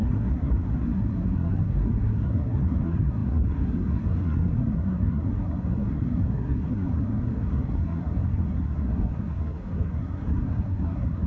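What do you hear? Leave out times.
Steady low road and engine rumble heard from inside a car's cabin while driving through a road tunnel.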